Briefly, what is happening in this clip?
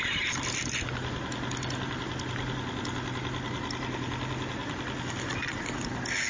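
Spinning reel being cranked against a hooked fish that is fighting hard, giving short scratchy bursts of reel and line noise.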